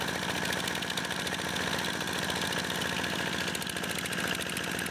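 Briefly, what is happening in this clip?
A 185-type single-cylinder diesel engine running steadily under load as it drives a water pump, with muddy water gushing out of the outlet hose and splashing onto the ground.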